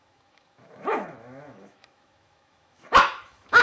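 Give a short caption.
Pinscher barking.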